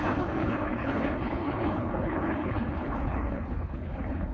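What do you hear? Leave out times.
McDonnell Douglas MD-88 jetliner's rear-mounted Pratt & Whitney JT8D low-bypass turbofans at takeoff thrust.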